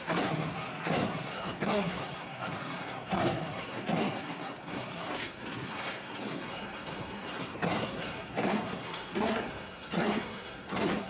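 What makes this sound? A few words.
power press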